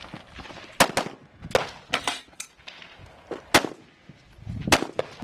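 Semi-automatic AR-style rifle firing single shots at an uneven pace, about seven in all, in a 3-gun match stage.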